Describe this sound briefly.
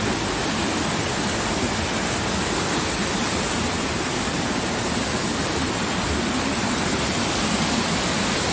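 White water rushing down a mill race beside a stone watermill, a steady rush that grows gradually louder.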